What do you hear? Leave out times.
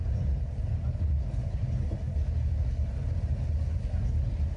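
Cabin noise of a Yurikamome rubber-tyred automated guideway train running along its elevated concrete track: a steady, loud low rumble with a fainter hum above it.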